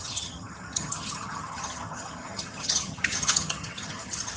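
Dry fallen leaves crackling and rustling in short, irregular bursts as baby macaques scuffle and tumble over them.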